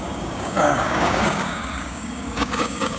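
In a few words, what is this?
gas torch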